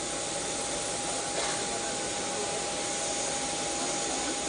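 Jet turbine of a parked Boeing 737 running at idle: a steady rushing hiss with a high-pitched whine and a steady mid-pitched hum.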